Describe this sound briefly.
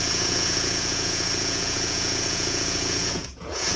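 Electric sewing machine running at speed, sewing a wide zigzag (satin-stitch) fill into an embroidered leaf. It runs in three spells.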